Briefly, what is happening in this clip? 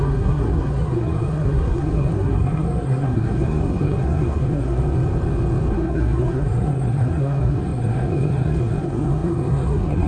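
Helicopter engine and main rotor running steadily on the ground after start-up, a steady high whine over the dense rotor and engine noise, heard from inside the open-door cockpit.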